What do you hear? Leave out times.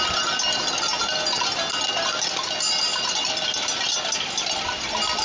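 Many cowbells on a grazing cattle herd clinking and ringing irregularly, with overlapping tones of different pitches.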